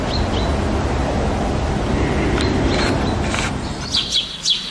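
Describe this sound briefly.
Low rushing noise.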